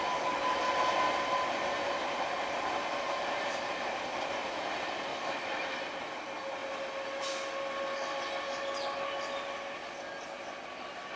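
12-coach EMU local train running on the rails, a steady electric whine over the wheel-and-rail noise, growing steadily fainter as the train pulls away.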